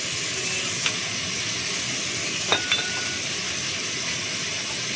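Steady whir of a kitchen range-hood fan running. Sharp clinks of a glass bottle and dishes on the counter come about a second in, then twice more about three seconds in, the loudest ringing briefly.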